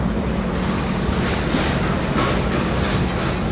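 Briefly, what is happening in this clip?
Loaded tank-car freight train rolling past, steel wheels clacking over the rail joints.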